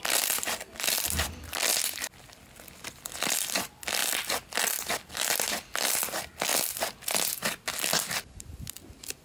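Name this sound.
slime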